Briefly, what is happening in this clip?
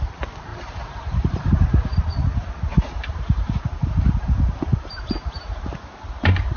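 Footsteps on a garden lawn and handling bumps from a phone carried on a selfie stick, heard through the phone's own microphone as an irregular run of low thumps.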